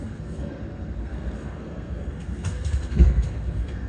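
Low, steady rumble of a burning LATAM airliner skidding down the runway after an accident on takeoff, with one heavier thump about three seconds in.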